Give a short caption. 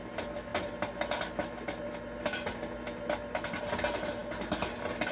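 Popcorn kernels popping inside a Nostalgia Coca-Cola kettle popcorn maker.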